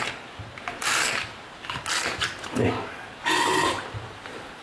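Four short rubbing, scraping noises from a plastic syringe being handled against a sealed lead-acid battery's cell openings while refilling it with distilled water.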